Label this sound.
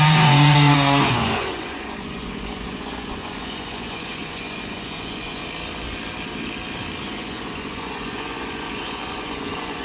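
chainsaw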